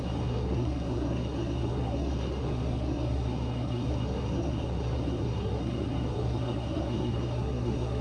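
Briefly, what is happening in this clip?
Daewoo DWD-FT1013 front-loading washing machine spinning at 800 rpm with an unbalanced load: a loud, steady hum of motor and drum.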